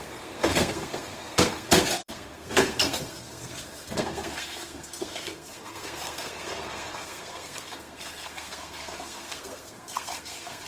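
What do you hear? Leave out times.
Kitchen tap running into a sink while things are rinsed under it, with sharp clatters and knocks of items being handled.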